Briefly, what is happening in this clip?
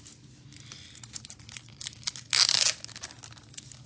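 Paper or packaging being handled.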